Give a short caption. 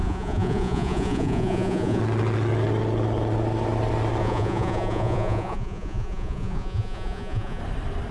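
Scania 164L 580 V8 truck running along the highway with steady road and wind rumble.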